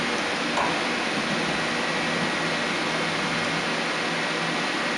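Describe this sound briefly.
Okuma Howa 2SP-V5 CNC vertical turning center running with a steady hum.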